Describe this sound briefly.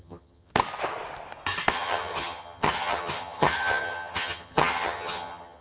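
A string of about twenty gunshots. A quicker cluster comes first.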